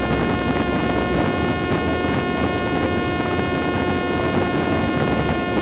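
Parrot Disco's electric pusher motor and propeller running steadily at cruise power: a held whine with several evenly spaced tones over a loud rush of air.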